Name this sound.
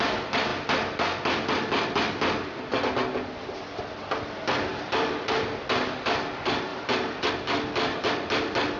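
hammer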